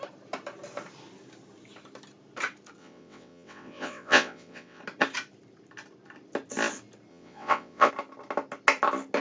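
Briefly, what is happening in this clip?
Scattered clicks, knocks and squeaks of hand work on a car's plastic interior trim, unscrewing and working a panel loose.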